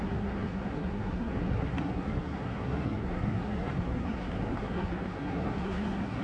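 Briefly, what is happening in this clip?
Railroad crossing warning bells ringing steadily while the gates are down, over a constant low hum.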